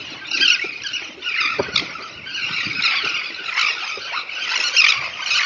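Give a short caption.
A large flock of elegant terns calling together over their nesting colony.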